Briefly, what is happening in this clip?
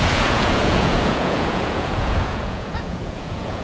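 Small sea waves breaking and washing up over a sandy beach.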